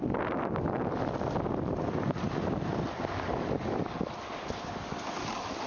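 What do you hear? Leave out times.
Wind buffeting the microphone and the rush of sliding over packed snow on a ski slope.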